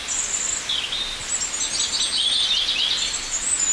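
Small birds chirping and singing in short high calls, with a rapid trill about two seconds in, over a faint steady outdoor hiss.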